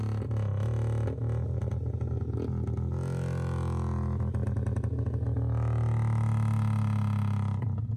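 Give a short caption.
Yamaha Y15ZR's 150 cc single-cylinder four-stroke engine running on a chassis dynamometer.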